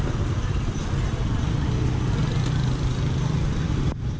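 Street traffic of motor scooters and motorbikes running and passing close by, with people's voices mixed in. The higher-pitched part of the noise drops away abruptly about three and a half seconds in.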